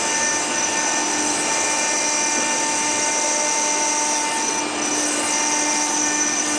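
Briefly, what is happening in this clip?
A NICECNC marble CNC router's spindle runs steadily, its small engraving bit grinding a relief into a marble slab under a water-coolant spray. It is a loud, continuous whine at several pitches over a rough hiss.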